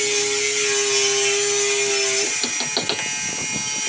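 A small power tool's motor runs at a steady pitch and stops about two and a half seconds in. A quick run of sharp clicks follows near the three-second mark.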